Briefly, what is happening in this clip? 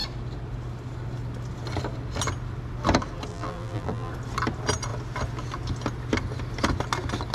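Irregular clicks, knocks and rattles of a BMW E46's plastic thermostat housing being worked loose and pulled out of the engine bay by hand, plastic knocking against the engine's fittings. A steady low hum runs underneath.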